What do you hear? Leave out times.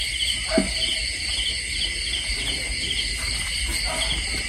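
Night insect chorus.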